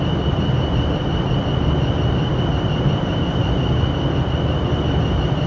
Wingham, ON, Canada - Air Vents and Electrics at Westcast Steel Plant
Humming vents captured outside on a cool, grey winter day. Some wind but not much in this nook. Recorded using Tascam DR-08 recorder.